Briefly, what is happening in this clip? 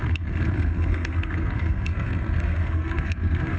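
Loud, steady low rumble of wind and road vibration picked up by a GoPro Hero 2 mounted on a bicycle's seat post while riding on pavement, with scattered small knocks from bumps in the road.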